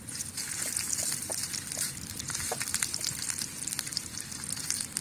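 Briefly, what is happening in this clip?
Food frying in hot oil in a wok over a wood fire.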